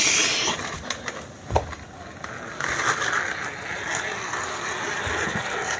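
Small plastic toy scooter pushed by hand across a hard floor, its plastic wheels rolling and rattling: a short loud burst at the start, scattered clicks, then a steadier rolling noise from about two and a half seconds in.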